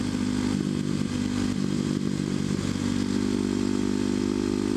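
Kawasaki KLX250SF's single-cylinder four-stroke engine running through a Muzzy aftermarket exhaust, heard from on board while riding. The revs waver in the first half and hold steady from about three seconds in.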